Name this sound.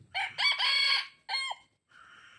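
junglefowl rooster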